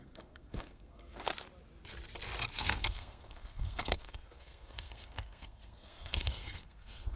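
Handling noise as a phone is picked up and moved among dry cane and grass: irregular rustling, crackling and clicks with low rubbing thumps on the microphone, getting louder about two and a half seconds in.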